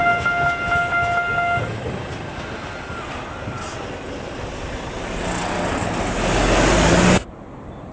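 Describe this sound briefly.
Japanese level-crossing warning bell ringing steadily while a Tobu 8000-series train runs on the rails with a quick clicking of wheels over rail joints.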